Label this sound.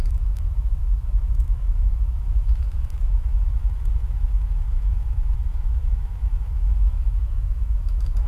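computer keyboard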